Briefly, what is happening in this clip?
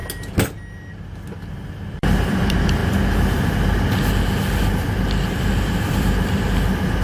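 Underfloor Cummins diesel engines of a Class 222 Meridian multiple unit idling with a steady hum.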